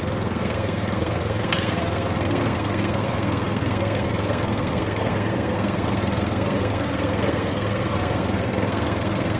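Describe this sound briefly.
Small electric motor and plastic gearbox of a wired toy tractor running steadily as it pulls its loaded trolleys, a constant mechanical whir.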